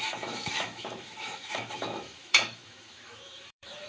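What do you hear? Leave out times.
A steel spatula scrapes and knocks against a metal karahi in irregular runs of strokes as a spice paste is stirred and fried, with the paste sizzling.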